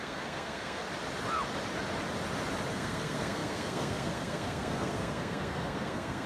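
Ocean surf breaking on a sandy beach: a steady rush of waves that swells louder about two seconds in.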